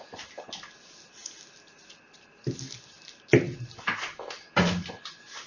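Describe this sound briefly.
Rustles, soft knocks and squishy handling sounds of a large stretched canvas being gripped and tilted by gloved hands over a plastic drop sheet.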